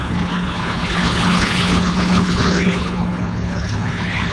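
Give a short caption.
Motorcycle engines passing close in street traffic.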